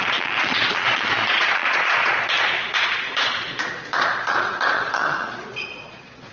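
Spectators applauding after a point, the clapping thinning out over a few seconds. It ends in a handful of single sharp claps or taps about 0.3 s apart.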